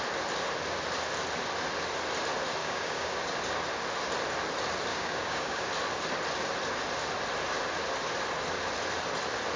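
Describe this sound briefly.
Steady, even rushing noise that never changes in level, with no distinct events in it.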